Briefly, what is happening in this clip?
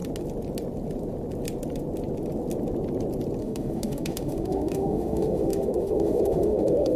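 Wood fire crackling in a fireplace.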